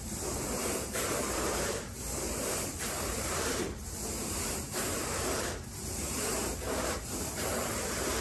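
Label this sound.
carpet rake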